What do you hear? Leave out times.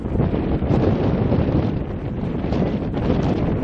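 Wind buffeting the microphone in loud, uneven gusts.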